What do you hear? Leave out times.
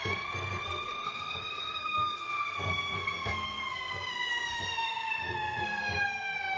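Fire engine siren wailing.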